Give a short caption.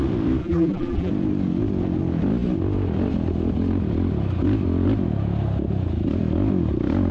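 Sport quad ATV engine revving up and down continuously as it is ridden hard over a rough dirt trail, its pitch rising and falling with the throttle, with occasional knocks and rattles from the machine.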